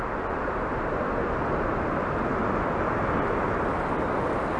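Surf breaking and washing up the beach: a steady rushing hiss that swells a little in the middle and eases near the end.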